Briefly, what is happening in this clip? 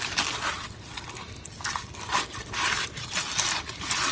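Wet, gritty Comet-and-Pine-Sol paste being squished and pressed by a gloved hand through a metal mesh strainer, a soft crunching.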